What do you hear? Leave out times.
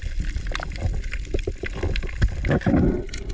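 Underwater sound picked up by a diver's camera: water rushing and gurgling past the housing, with many short knocks and clicks scattered throughout.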